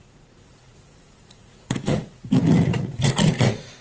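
A small die-cast metal model car set down and handled on a tabletop: near silence, then a quick series of knocks and clicks about two seconds in, lasting a little over a second.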